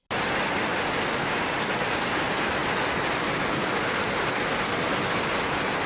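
Steady rain falling on corrugated tin roofs and wet ground. It starts abruptly just after the beginning.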